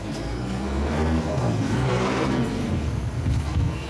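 A motor vehicle passing by: a low engine rumble and road noise swell to a peak about two seconds in, then fade. There are a couple of short knocks near the end.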